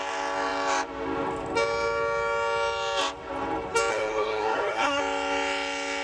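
Diesel locomotive air horn, several notes sounding together as a chord, blown in long blasts. The horn breaks off about a second in, sounds again, cuts off briefly a little after three seconds, then comes back in a long blast.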